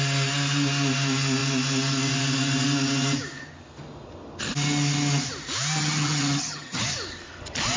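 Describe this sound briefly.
Right-angle die grinder with an abrasive disc grinding rust off a steel seat bracket, running at a steady high pitch.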